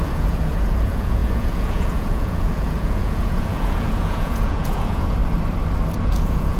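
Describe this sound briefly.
Steady low road and engine rumble inside the cabin of a 2007 Ford Taurus on the move.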